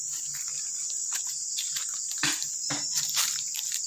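A steady, high-pitched chorus of insects, with a few footsteps crunching on dry leaf litter in the second half.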